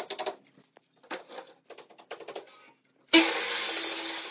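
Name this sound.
power saw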